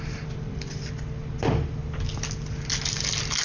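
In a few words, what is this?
card pack wrapper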